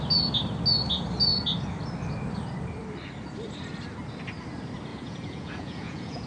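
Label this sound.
songbird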